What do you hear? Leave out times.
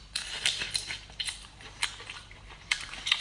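Close-miked eating sounds of instant noodles: rapid wet chewing smacks and clicks.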